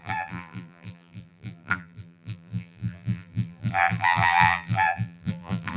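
A rooster crowing twice, once at the start and again about three and a half seconds in, with a few shorter calls between. Underneath, a steady rapid knocking of a knife chopping on a wooden board, about four or five strokes a second.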